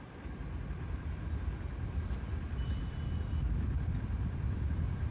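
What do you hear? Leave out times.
Sumitomo SH250-6 hydraulic excavator's diesel engine running steadily under load as it swings a full bucket of soil: a low rumble with a faint steady whine over it.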